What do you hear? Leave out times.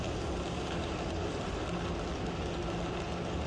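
HO scale model train running on the layout track, a steady rolling noise of wheels on rail with a low hum that comes and goes.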